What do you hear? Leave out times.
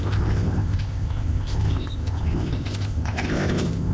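Inside a moving bus: the steady low rumble of the engine and road, with occasional knocks and rattles of the bodywork over bumps.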